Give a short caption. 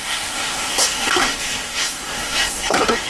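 Noodles and cabbage stir-frying in a wok: a steady sizzle under repeated scrapes and clinks of a metal spoon against the wok as the food is tossed.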